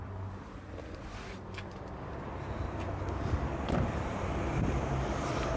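A car door being shut, a single loud thump about three and a half seconds in, with a smaller knock a second later, amid rustling handling noise. A low steady hum fades out early on.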